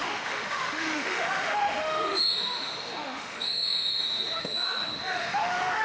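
Coaches and spectators shouting and calling out in a large echoing hall, with two shrill steady whistle blasts midway, a short one and then a longer one, typical of a wrestling referee's whistle stopping the action.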